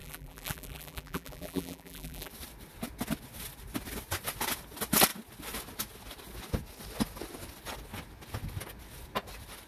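Plastic and cardboard packaging being pulled apart and handled on a workbench: a scatter of faint crinkles, rustles and light knocks, with one louder crackle about five seconds in.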